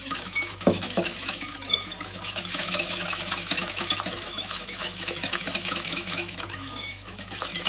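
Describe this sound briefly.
Wire balloon whisk beating eggs and sugar in a ceramic bowl.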